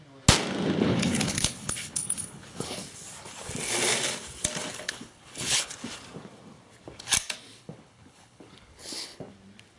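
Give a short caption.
Scoped precision rifle firing on an open range.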